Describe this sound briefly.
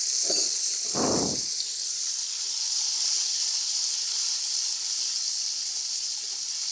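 Hot oil sizzling steadily in a cooking pot as garlic and dry spices fry for the masala.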